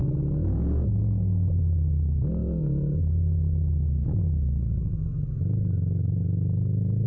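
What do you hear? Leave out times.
Yamaha MT-07's parallel-twin engine running in low gear at city-traffic speed, its pitch rising and falling several times as the throttle is opened and closed and gears are changed.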